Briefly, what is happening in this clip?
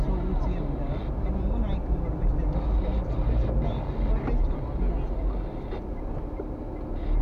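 Car interior noise picked up by a dashcam while driving in traffic: a continuous low engine and road rumble, rising in pitch a few times as the car pulls away and accelerates.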